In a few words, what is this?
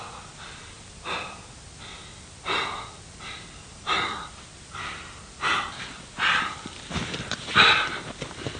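breathing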